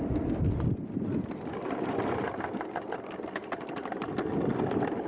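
Ride-on miniature railway car rolling on steel rails with a steady rumble, breaking into a rapid run of clicks and clacks about one and a half seconds in as the wheels cross the track work of a diamond crossing.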